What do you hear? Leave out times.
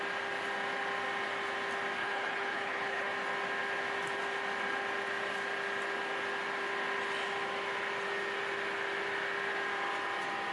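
Steady hum of a ship's machinery, several constant tones over a noisy background, with a few faint ticks as wire is handled.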